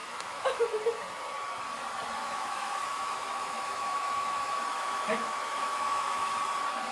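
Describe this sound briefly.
A hand-held hair dryer blows steadily with a thin whine.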